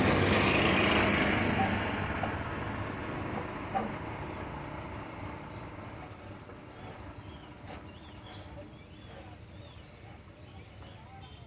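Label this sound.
vehicle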